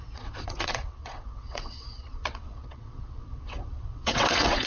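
A few faint clicks as a small plastic mini figure is set down on a stone countertop. About four seconds in, loud crinkling starts as a foil blind-bag wrapper is handled.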